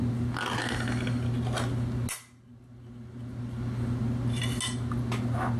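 Ring-pull lid of a metal can being opened: a snap as the ring is lifted, a scraping tear as the lid is peeled back, then a sharp click as it comes free. A few seconds later there is a light metallic click as the loose lid is set down.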